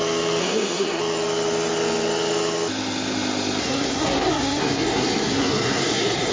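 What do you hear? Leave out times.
Small engine of a remote-controlled lawn mower running steadily under load while it mows tall grass.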